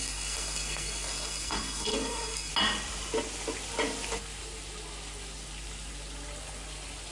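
Sliced onions sizzling in hot oil in a pot as a silicone spatula stirs them. Several knocks of the spatula against the pot come in the middle, the loudest about two and a half seconds in, followed by steady sizzling.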